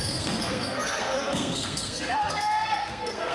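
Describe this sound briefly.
Basketball game sounds in a large gymnasium: a ball bouncing on the hardwood court amid the voices of players and spectators, echoing in the hall.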